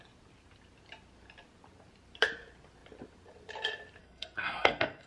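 Drinking from a stainless steel tumbler with a straw. It is mostly quiet, with a sharp click about halfway through, then a short noisy sound and a cluster of small clicks and knocks near the end as the tumbler is handled.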